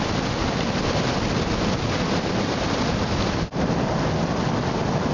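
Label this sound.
river rapids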